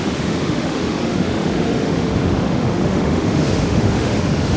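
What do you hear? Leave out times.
Ocean surf washing against a rocky shore, mixed with wind buffeting the microphone.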